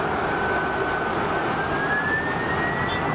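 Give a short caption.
Boeing 767-300's twin jet engines at takeoff power during the takeoff roll: a loud, steady roar.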